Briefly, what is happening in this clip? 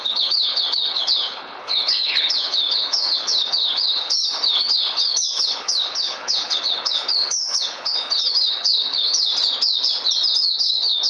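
White-eye (mata puteh) singing: long runs of rapid, high chirping notes, broken by a few brief pauses.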